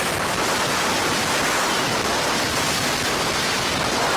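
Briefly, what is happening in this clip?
Helicopter rotor and engine noise mixed with heavy wind on the microphone.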